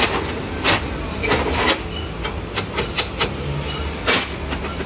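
Metal clanks and knocks from hand tools and a bench vise working on a large steel hydraulic cylinder: several irregular sharp strikes, the loudest about a second in and again about four seconds in, over a steady low workshop rumble.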